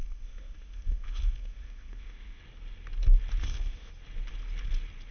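Mountain bike descending a dirt and rocky trail, heard from a helmet-mounted camera: a steady low wind rumble on the microphone, tyres crunching over gravel and the bike rattling with many sharp clicks, and one loud knock about three seconds in.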